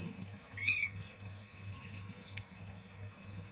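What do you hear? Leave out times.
A steady high-pitched drone, like insects chirring, with a few faint short rising chirps now and then.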